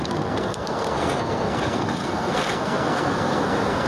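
Pacific Ocean surf breaking and washing up the sand, a steady rush of waves.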